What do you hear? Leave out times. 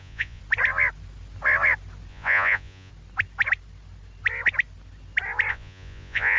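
Female common quail calling.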